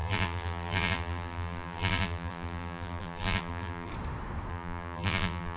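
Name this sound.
airsoft gun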